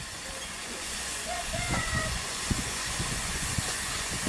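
Steam hissing from GWR-design '1500' Class 0-6-0 pannier tank locomotive No. 1501 as it approaches slowly, the hiss growing louder, with a few low thumps.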